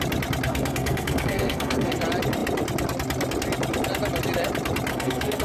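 Engine of a small passenger ferry boat running steadily underway, a fast, even chugging of about ten beats a second.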